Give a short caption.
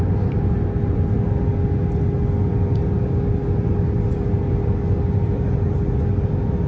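Cabin noise inside an Airbus A319 airliner on approach with flaps extended: a steady roar of jet engines and airflow, with a steady droning hum over it.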